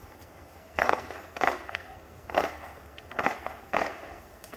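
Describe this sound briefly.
Step team stepping in unison, with stomps and hand claps. A few scattered hits come first.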